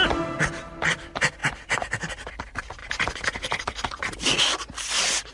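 A man panting and breathing hard in short puffs, with soft irregular clicks and rustles as he presses and rubs.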